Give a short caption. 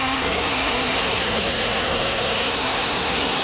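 Craftsman 1700 max PSI electric pressure washer spraying through its gentlest nozzle.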